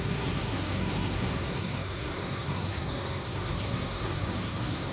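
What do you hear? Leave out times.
Gleaner F2 combine running with its unloading auger turning, a steady heavy machine drone while shelled corn pours from the auger spout into a wagon.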